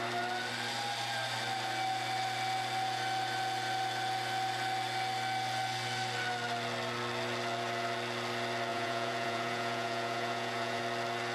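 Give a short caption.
Magnetic drill boring through the steel of a tractor bucket, its motor whining steadily under load.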